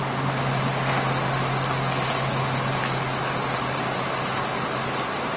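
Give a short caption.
Firefighting air tanker's engine running steadily on the runway, a low even drone over a broad hiss.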